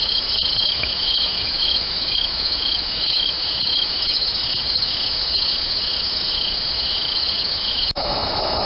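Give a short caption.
Night insect chorus of crickets.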